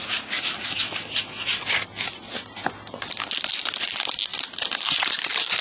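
Plastic wrapper of a trading-card pack crinkling and tearing as it is opened, with the cards rustling in the hands. The crinkling grows denser and louder about three seconds in.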